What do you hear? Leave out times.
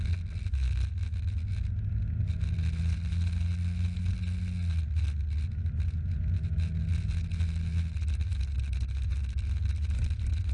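Small scooter engine running on the move, its note rising and falling several times with the throttle, over a heavy low wind rumble on the microphone.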